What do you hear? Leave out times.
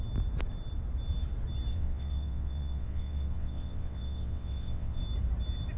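Steady, loud low rumble that swells and fades unevenly.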